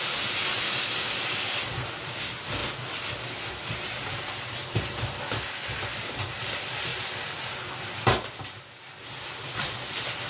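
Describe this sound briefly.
Handheld shower spray hissing steadily onto a blue-and-gold macaw and the plastic bucket it perches on, with a few sharp knocks and splashes as the wet bird flaps its wings.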